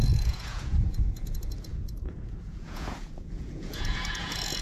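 Spinning reel being cranked while fighting a hooked fish, giving two short runs of fast mechanical clicking, about one and a half seconds in and again near the end, over a low rumble.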